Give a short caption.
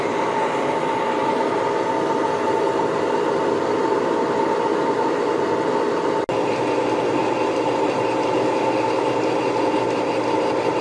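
Indexable face mill on a milling machine cutting a cast-iron Myford lathe saddle at a fast feed for a deliberately coarse surface: a steady rasping cut with a steady whine under it.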